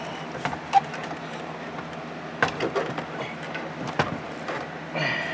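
Plastic dashboard panels knocking and clicking as they are handled and pushed into place in the dash opening. Plastic squeaks and scrapes against plastic twice, once near the start and once near the end, over a steady low hum.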